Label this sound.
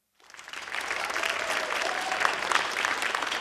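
audience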